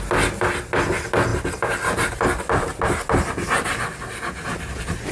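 Handwriting: a run of quick strokes and taps, about three a second, thinning out after about three and a half seconds, with one last sharp click near the end.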